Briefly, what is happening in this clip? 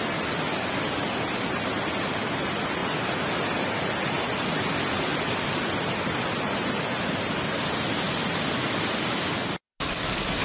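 Steady rushing of floodwater torrenting over rocks.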